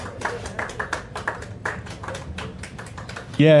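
Sparse, irregular handclaps from a small audience, with a man's voice starting over a microphone near the end.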